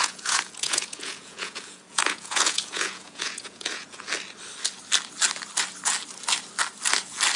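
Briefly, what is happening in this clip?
Chunks of packed cornstarch being bitten and chewed close to the microphone.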